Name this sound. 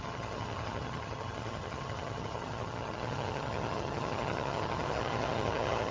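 tractor engine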